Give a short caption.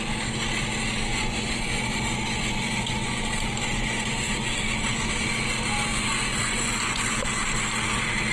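Motorised Tomy Plarail Percy toy engine running around a loop of plastic track, its small battery motor whirring and its wheels rattling steadily.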